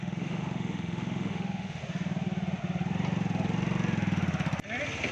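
A motor vehicle engine running steadily close by, with a fast even pulse, until it breaks off about four and a half seconds in; after that, voices over a quieter engine.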